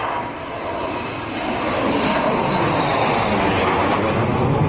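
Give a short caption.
Delta-wing military jet approaching and flying low overhead, its engine noise growing steadily from faint to loud, with a high whine over the rumble that sinks slightly in pitch as it draws level.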